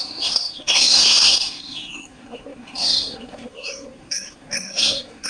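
Short, high bird chirps at irregular intervals, over a faint steady hum.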